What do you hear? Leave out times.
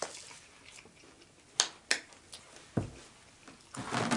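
Mouth sounds of people eating chicken nuggets.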